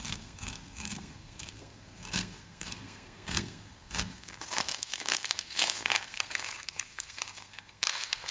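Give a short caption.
A felting needle stabbing repeatedly into wool roving on a foam felting mat.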